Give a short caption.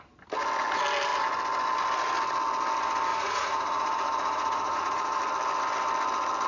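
Hy-Gain CD-45II antenna rotator's motor and gearbox running with a steady whine.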